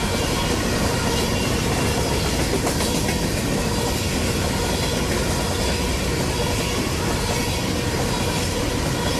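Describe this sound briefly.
Empty covered grain hopper cars of a freight train rolling past at about 50 mph: a steady loud rumble of steel wheels on the rails. A faint steady tone sits over the rumble.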